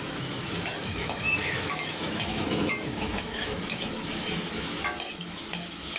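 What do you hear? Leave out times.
Dried red chillies sizzling in hot oil in a metal kadai, stirred with a wooden spatula that scrapes and knocks against the pan many times.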